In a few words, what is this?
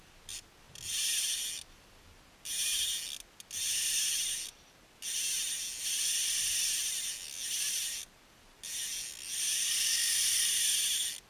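fly reel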